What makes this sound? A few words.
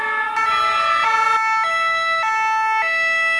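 siren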